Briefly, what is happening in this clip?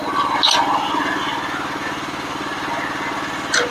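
Small gasoline engine of a portable bandsaw sawmill idling steadily.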